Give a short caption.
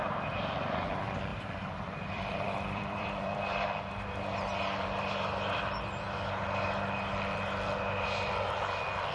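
PZL SW-4 Puszczyk light helicopter in flight: the steady chop and hum of its rotors with the high whine of its turbine engine. The whine and the lower tones drift up and down in pitch as the helicopter moves past.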